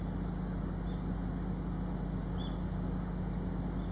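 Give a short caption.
Crested kingfisher giving harsh rattling calls in three short bursts.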